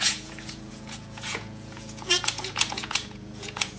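Sharp clicks and knocks as bar clamps, among them an Irwin one-handed clamp, are set and squeezed onto a glued wooden plate. Under them runs the steady drone of a lawnmower engine.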